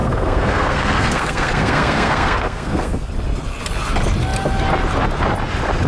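Wind rushing over a helmet-mounted camera's microphone as a mountain bike descends a steep dirt slope at speed. The tyres skid on loose dirt, with scattered knocks from the bike and ground. The rush eases briefly about two and a half seconds in.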